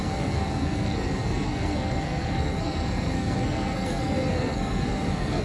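LNER Azuma high-speed train standing at the platform with its onboard equipment running: a steady low rumbling hum with a faint constant high whine over it.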